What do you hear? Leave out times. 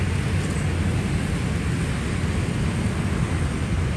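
Dense road traffic of motorcycles and cars: a steady, loud rumble of many engines and tyres passing.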